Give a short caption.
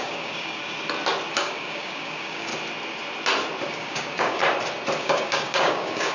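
Two metal spatulas chopping and tapping on a stainless-steel cold plate, breaking a chocolate wafer bar into crumbs for rolled ice cream.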